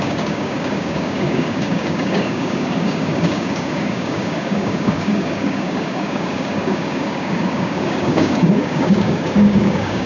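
Steady rumble of a TTC Line 1 subway train heard from inside the car, with a few louder wheel knocks near the end.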